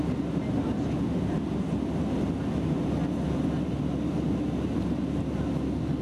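Steady cabin noise inside an Airbus A319 climbing after take-off: the engines and the airflow over the fuselage make an even, low rushing drone that does not change.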